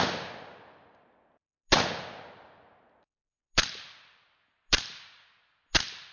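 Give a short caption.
Suppressed 5.56 AR-15 carbine fired through an AB Suppressor A-10 Warthog.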